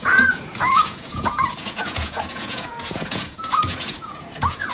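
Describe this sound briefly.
A puppy whimpering and whining in short, high, wavering cries, one after another, with light clicks between them.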